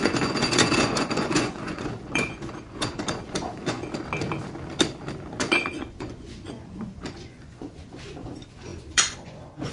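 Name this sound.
metal parts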